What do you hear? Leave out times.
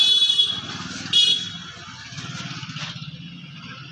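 Street traffic.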